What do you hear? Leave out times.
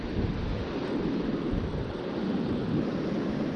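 Wind buffeting the microphone in a steady low rumble, with beach surf washing underneath.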